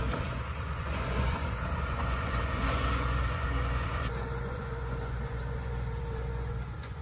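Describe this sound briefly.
Small crawler bulldozer's diesel engine running steadily as the machine travels and pushes brush, with short high squeals from its steel tracks coming and going.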